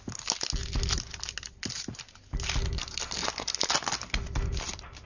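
Foil Pokémon card booster pack crinkling and tearing as it is handled and ripped open by hand. A soft low pulse repeats about every two seconds underneath.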